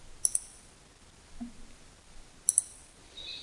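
Two faint computer mouse clicks about two seconds apart, over near-silent room tone.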